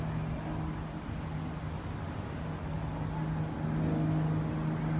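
Cessna 402C's twin turbocharged six-cylinder piston engines droning in the climb after takeoff: a steady low hum, slightly louder around four seconds in.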